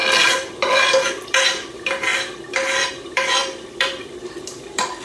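Metal spoon scraping around a non-stick frying pan in repeated short strokes, a little under two a second, emptying the last onion and pepper sauce into a bowl.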